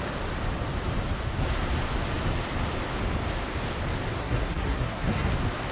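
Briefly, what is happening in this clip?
Surf breaking and washing over shoreline rocks, with wind buffeting the microphone in a steady low rumble.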